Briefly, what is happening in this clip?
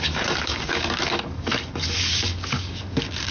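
Kraft-paper bag and cellophane-wrapped packets crinkling and rustling as the packets are pulled out of the bag and the bag is set down: a dense run of short crackles and scrapes.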